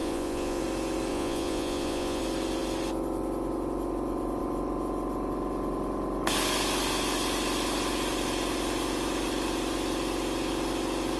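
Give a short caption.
Stainless steel pipe driven by combined audio-frequency and ultrasonic excitation, giving off a steady hum: several low tones under a hiss.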